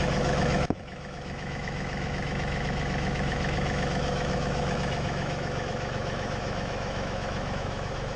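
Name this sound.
engine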